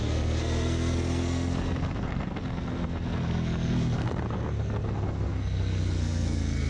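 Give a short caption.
Suzuki DL1000 V-Strom's V-twin engine under way through a run of bends, its revs dropping as the throttle is rolled off and climbing again on the drive out, several times over, with wind noise on the microphone.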